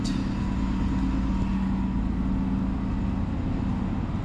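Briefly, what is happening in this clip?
Steady downtown street traffic: a low, even engine hum from vehicles idling and running on wet, snowy roads.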